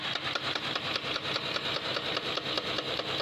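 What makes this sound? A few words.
construction machinery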